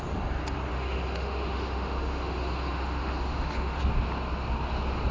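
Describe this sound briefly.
Steady wind rumbling on the microphone, with a few faint clicks.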